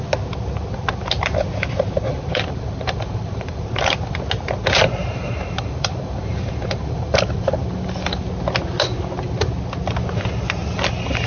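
Scattered light clicks and ticks of a second piston ring being spread with a ring expander and worked onto a small-block Chevy 350 piston. One sharper click comes about eight and a half seconds in.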